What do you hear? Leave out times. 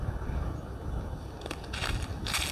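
Wind on the microphone.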